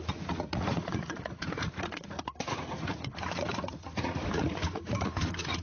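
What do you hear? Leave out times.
Aluminum cans, glass and plastic bottles clinking and rattling against each other as they are rummaged through by hand in a plastic recycling bin, in a dense, irregular clatter. A steady low rumble runs underneath.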